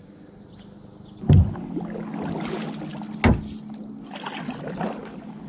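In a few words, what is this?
kayak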